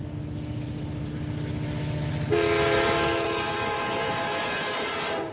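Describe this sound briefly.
Kansas City Southern diesel freight locomotive approaching, its engine rumble growing louder.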